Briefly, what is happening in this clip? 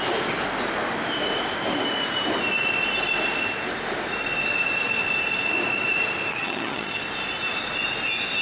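JR East 701-series electric train running slowly through the station, with rumble and a few wheel clicks over rail joints.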